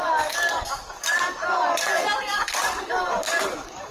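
Concert audience chanting "encore" in unison over rhythmic clapping, about one clap every 0.7 seconds, calling the singer back to the stage for an encore.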